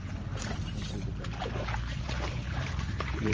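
Water buffalo grazing and wading in a shallow pond: irregular crackling and splashing over a steady low rumble, with a short low pitched sound near the end.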